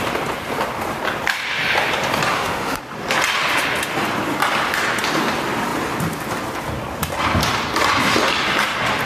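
Inline skate wheels rolling on the rink floor during a roller hockey game, a steady hiss that swells and fades with the skating, broken by sharp clacks of sticks and impacts several times.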